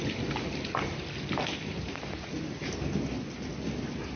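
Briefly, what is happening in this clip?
Rain falling steadily on a wet concrete yard, with a few close drips splashing now and then.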